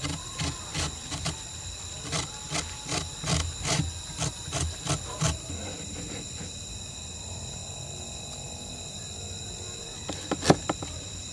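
A carrot rubbed against a metal box grater in repeated rasping strokes, about two to three a second, which stop about five seconds in. A few sharp knocks of a knife on a wooden cutting board come near the end.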